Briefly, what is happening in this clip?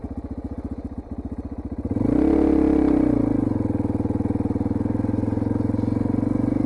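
Yamaha TT-R230 dirt bike's single-cylinder four-stroke engine under way, pulling at steady throttle.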